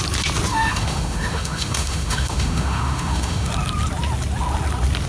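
A group of guinea pigs squeaking and chattering faintly, short wavering chirps scattered through a rowdy herd.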